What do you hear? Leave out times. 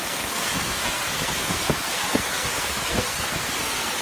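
Rushing white water of a rapids ride channel: a steady hiss of churning water pouring over and around the rocks.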